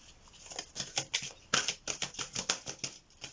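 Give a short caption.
A deck of cards being shuffled by hand.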